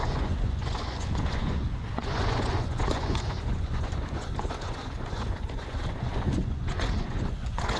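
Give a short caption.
Downhill mountain bike ridden fast down a dry, stony dirt trail: steady wind rush on the microphone over the tyres crunching on loose dirt and gravel, with frequent sharp knocks and rattles from the bike over rocks and bumps.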